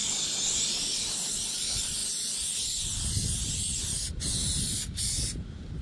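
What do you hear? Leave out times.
Aerosol can of spray adhesive hissing as it is sprayed.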